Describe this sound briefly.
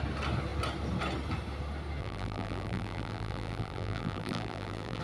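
Hitachi hydraulic excavator working as it loads soil into a dump truck, with a diesel engine running throughout.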